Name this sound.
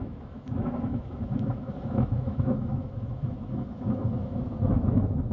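thunder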